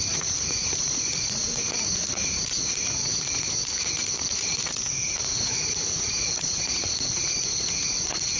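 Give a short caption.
Wood campfire crackling with frequent sharp pops over a steady, high-pitched chorus of night insects.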